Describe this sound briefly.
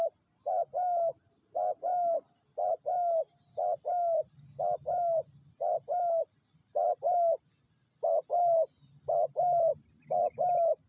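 Spotted dove calling.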